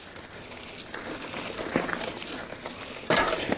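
A rental bicycle ridden over a rough dirt track, rattling quietly as it rolls, then a sudden loud clatter from the bike near the end. The jolt is a sign of the bike's poor condition: it keeps slipping.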